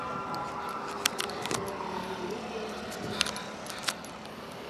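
Road traffic: vehicle engines running steadily, with about four sharp clicks scattered through it.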